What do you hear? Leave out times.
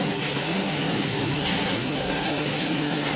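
Stand-mounted axial hot air blower fan running: a steady rush of air with a constant hum.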